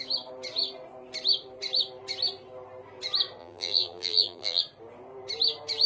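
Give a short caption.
Caged scarlet minivet (sepah raja) calling.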